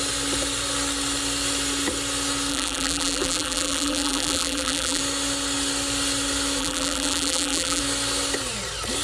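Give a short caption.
Electric coffee grinder motor running continuously, a steady hum with a hiss as it grinds food into a paste.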